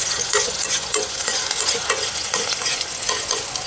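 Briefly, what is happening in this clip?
Chopped shallots and garlic sizzling in coconut oil with mustard seeds and a green chilli, stirred around the pan with a spatula. There is a steady frying hiss with scattered sharp ticks.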